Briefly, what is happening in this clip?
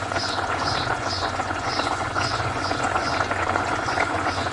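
Misua noodle soup simmering in a saucepan on a gas hob, a steady bubbling hiss with a few sharp knocks of a wooden spoon against the pan.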